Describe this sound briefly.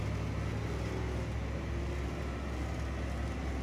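Heavy diesel dump truck engines running with a steady deep drone.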